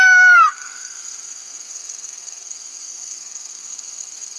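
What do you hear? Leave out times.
Two-reed Pup Howler coyote call blown by mouth.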